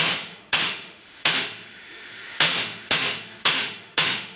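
Hand hammer striking the window frame in a steady series of sharp blows, about two a second with a short pause in the middle, each blow ringing briefly.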